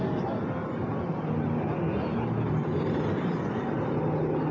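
A steady low mechanical drone with faint chatter of passers-by.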